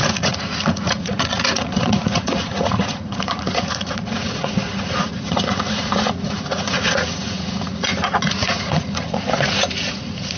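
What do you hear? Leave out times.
Parcel being unpacked by hand: scissors cutting and packing tape being torn from a cardboard box, with cardboard scraping. Later, bubble wrap crinkles and crackles as wrapped items are pulled out.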